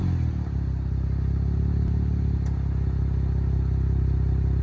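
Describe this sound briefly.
Infiniti Q60's twin-turbo V6 through a 3-inch MBRP cat-back exhaust on stock downpipes.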